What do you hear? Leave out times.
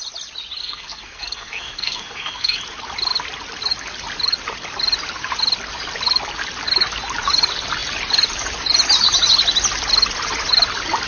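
Birds calling.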